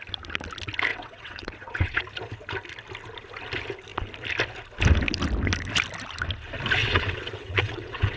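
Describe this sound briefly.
Seawater lapping and splashing against a waterline action camera as a surfer paddles, with many small splashes.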